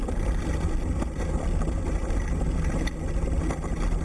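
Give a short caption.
Wind buffeting the camera microphone and wheels rolling over gravel and dirt as a dog scooter is towed at speed by a husky: a loud, steady rumble.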